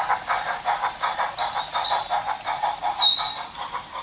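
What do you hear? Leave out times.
G-scale model steam train running away along garden-railway track: a fast, even pulsing that grows fainter as it goes.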